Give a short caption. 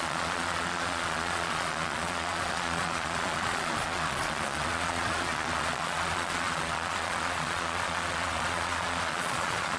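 River whitewater rushing steadily over rocks.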